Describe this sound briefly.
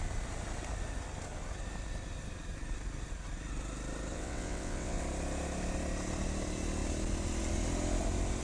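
Off-road motorcycle engine running under way, its revs climbing in steps as it pulls through the gears.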